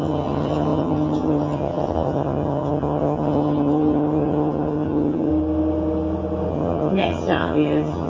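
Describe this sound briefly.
Running sound of a 2005 New Flyer C40LF bus, its Cummins Westport C Gas Plus natural-gas engine and Allison B400R transmission, heard from inside the cabin with no HVAC running: a steady hum whose pitch climbs slowly as the bus picks up speed.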